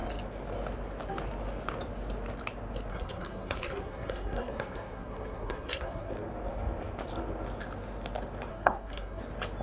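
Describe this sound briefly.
A person chewing and biting food close to the microphone.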